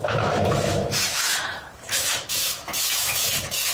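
Paintbrush brushing chalk paint onto a wooden buffet: a series of short, soft, hissy strokes, about two a second, applying a second coat.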